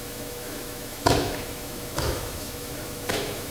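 Three short, sharp sounds from performers moving and grappling on a stage, the first, about one and a half seconds in, the loudest, over a low steady room hum.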